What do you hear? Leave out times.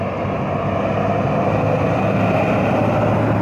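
Convoy of heavy goods trucks driving past.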